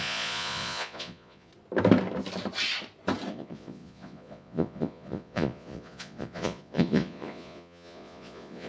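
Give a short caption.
Cordless drill-driver spinning screws out of a plastic tool housing.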